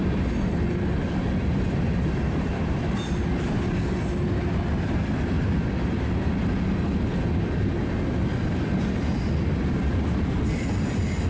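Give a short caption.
Freight cars of a Union Pacific mixed manifest train rolling past at about 28 mph, a steady heavy rumble of wheels on rail.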